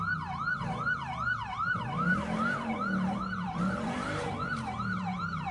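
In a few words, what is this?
police siren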